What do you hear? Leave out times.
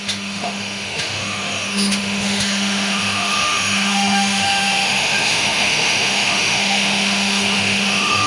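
Edge banding machine running steadily with a hum and a hiss.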